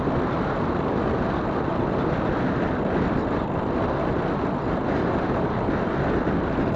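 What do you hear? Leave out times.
Steady rushing wind noise on the microphone of a camera riding on a moving e-bike.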